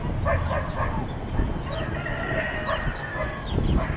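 Rooster crowing: a few short notes in the first second, then one longer held crow about two seconds in, over a low background rumble.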